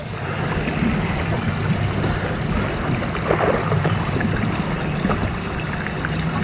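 Water sloshing and lapping against a boat's hull, with a low steady hum underneath.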